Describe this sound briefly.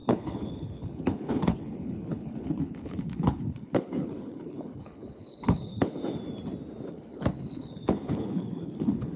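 Aerial fireworks display.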